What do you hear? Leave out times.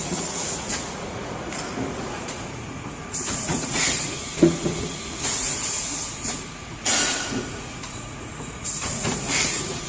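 A 10-litre two-cavity full-servo PET bottle blowing machine running its automatic cycle.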